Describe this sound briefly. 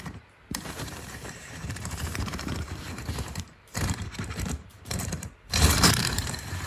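Tomica die-cast toy car's wheels rolling across a ribbed plastic surface.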